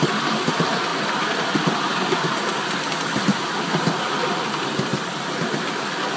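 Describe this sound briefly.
Five-inch gauge coal-fired miniature steam train (a Polly 6 locomotive with its riding car) running along the track: a steady rush of running noise with frequent irregular clicks and knocks from the wheels on the rails.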